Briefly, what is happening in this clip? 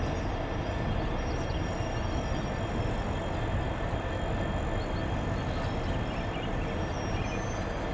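Diesel locomotives idling in a rail yard: a steady low rumble and hum with a thin steady whine above it.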